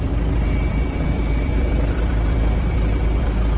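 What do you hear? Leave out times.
Helicopter cabin noise: the engine and rotor run steadily and loudly, heavy at the low end, with a thin high whine on top.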